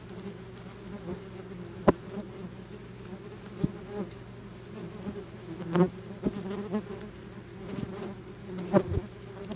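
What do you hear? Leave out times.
Many wasps buzzing close around a GoPro, a continuous low hum, with sharp taps scattered throughout as wasps strike the camera housing.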